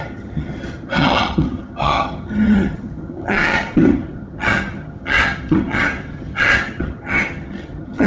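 A man breathing hard from the exertion of burpees and push-ups: short, forceful gasping breaths, about one and a half a second. A dull thump on the exercise mat about four seconds in.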